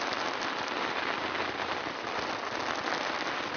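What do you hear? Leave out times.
Ground fireworks fountain crackling steadily, a dense hiss of tiny pops.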